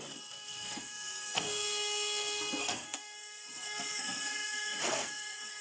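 Vertical firewood splitter with an electric motor running with a steady whine, while its multi-blade wedge splits a log, making several sharp wood cracks.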